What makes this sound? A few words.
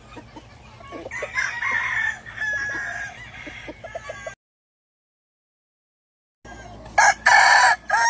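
rooster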